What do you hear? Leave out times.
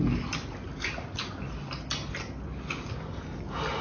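Close-up eating sounds: wet mouth noises and small clicks and rustles of food being handled.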